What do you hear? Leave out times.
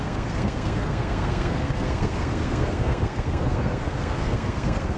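Loud, steady wind buffeting the microphone of a camera on a Kawasaki Ninja 250 motorcycle riding at road speed, a deep rumbling rush with no clear engine note standing out.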